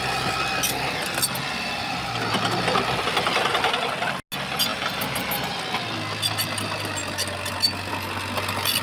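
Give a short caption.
Heavy diesel earthmoving machinery working, its low engine note stepping up and down in pitch several times over a constant clatter and scrape.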